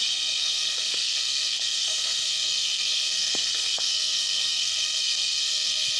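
Steady high-pitched hiss of a tropical forest insect chorus, even throughout, with a few faint light ticks from gear being handled.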